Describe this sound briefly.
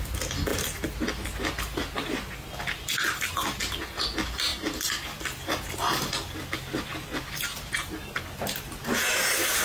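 Close-miked chewing and wet mouth sounds of a person eating saucy grilled skewers: many soft smacks and clicks, with a few louder, longer bursts.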